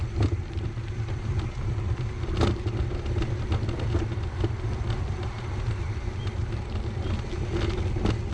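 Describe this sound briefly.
Steady wind buffeting and road rumble from a bicycle rolling along a paved path, with scattered small clicks from bumps.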